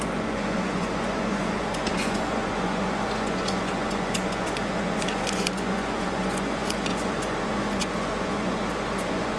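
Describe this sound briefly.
Steady hum of a laser welding machine's cooling fan.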